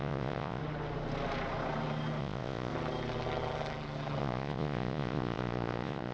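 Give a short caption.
Steady engine drone of display aircraft in flight: a Bölkow Bo 105 helicopter and a Zivko Edge propeller aerobatic plane flying together, the note drifting slightly in pitch.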